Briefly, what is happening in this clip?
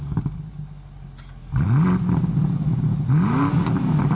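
BMW M850i Convertible's twin-turbo V8 accelerating hard.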